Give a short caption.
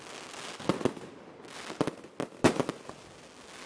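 Aerial fireworks display: shells bursting one after another in an irregular series of sharp bangs, some coming in quick clusters.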